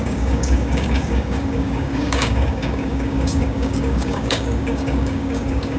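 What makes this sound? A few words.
hum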